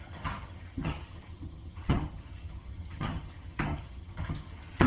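A series of dull knocks and thumps in a room, irregular at first and then coming about every half second, the loudest about two seconds in.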